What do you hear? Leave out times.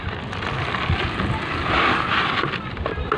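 Granular planting medium being poured from a container into a bonsai pot, a crackly pattering of falling grains with scattered small clicks. It comes in three louder pours.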